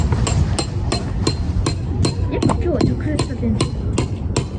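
A tent peg being hammered into the ground: about fourteen sharp, evenly paced strikes, roughly three a second.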